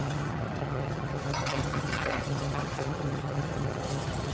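A few light clinks of kitchenware against a mixing bowl, about one and a half to three seconds in, over a steady hiss, as mustard oil is added to minced meat in the bowl.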